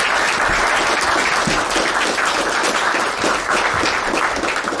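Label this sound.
applause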